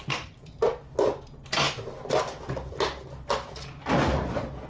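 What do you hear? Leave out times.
Irregular clicks, taps and knocks as a metal tin box of trading cards is opened and its inner card box handled on a glass counter.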